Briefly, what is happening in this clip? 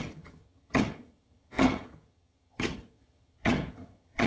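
Chef's knife slicing a fresh red chili on a plastic cutting board.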